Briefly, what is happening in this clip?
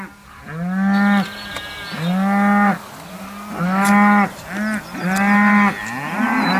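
Cattle mooing.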